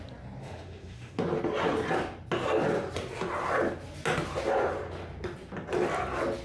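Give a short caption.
A spoon stirring and scraping against the side of a pot through a thick, foamy mixture, in repeated strokes.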